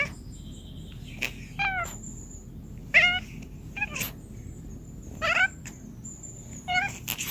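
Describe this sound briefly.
Scottish Fold cat chattering.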